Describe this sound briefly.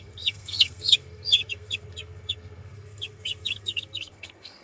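Newly hatched chicks peeping.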